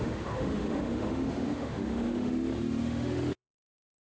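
Loud low rumbling street noise, cutting off abruptly to silence about three and a half seconds in.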